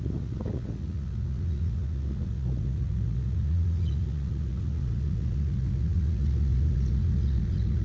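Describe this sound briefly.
Car engine running steadily with a low, even hum.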